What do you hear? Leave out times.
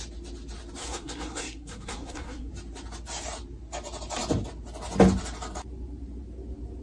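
A paintbrush scratching and dabbing acrylic paint onto a canvas in short, stop-start strokes.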